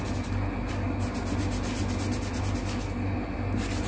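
Colour pencil scratching on paper in repeated strokes as it colours in a printed number 4, over a steady low hum.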